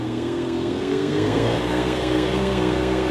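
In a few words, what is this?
truck engine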